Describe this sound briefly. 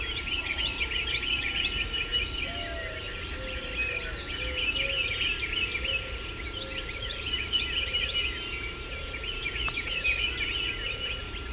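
Dawn chorus of many birds singing at once before sunrise.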